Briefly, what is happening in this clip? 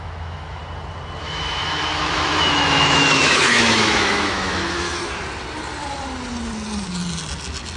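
Small motorcycles racing along a road.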